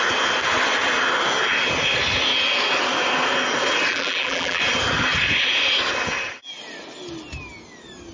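A small motor running steadily and loudly with a whirring hiss, cut off abruptly about six seconds in; after that only faint outdoor sound.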